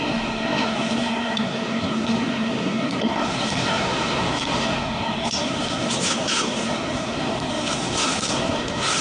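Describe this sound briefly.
Kitchen handling sounds at a steel prep counter as a salmon side is pin-boned and moved: scattered light clicks of tools.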